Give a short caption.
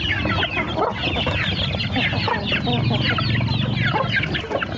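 A flock of chickens feeding together: a constant chorus of high, short chick peeps over hens clucking, with many short sharp clucks.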